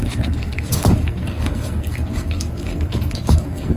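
Young puppies gumming and chewing on a fleece blanket as they shuffle about: soft mouthing and rustling with scattered small clicks, two sharper ones about a second in and just past three seconds.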